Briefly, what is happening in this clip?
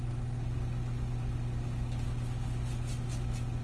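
A steady low hum, with faint, scattered soft scratches of a paintbrush on canvas.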